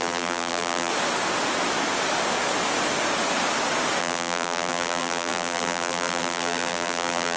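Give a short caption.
Whitewater river rapids pouring over rocks.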